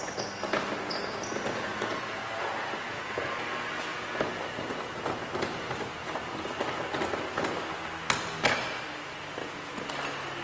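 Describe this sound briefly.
Scattered clicks and taps of a screwdriver and plastic door-trim parts while screws are taken out of a car's rear door panel.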